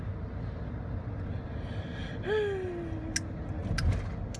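Car cabin road and engine noise, a steady low rumble while driving. About halfway through, a voice slides down in pitch for about a second, followed by a few sharp clicks.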